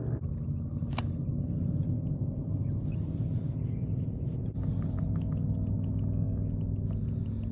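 MotorGuide Xi3 electric trolling motor on a kayak running with a steady hum that shifts slightly in pitch, with a sharp click about half a second in and a few faint ticks later.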